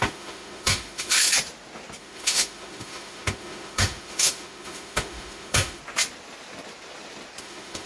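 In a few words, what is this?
knocking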